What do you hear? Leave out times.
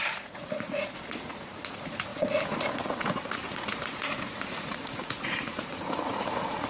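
Eggs frying in oil in a pan on a portable gas stove, sizzling and crackling loudly.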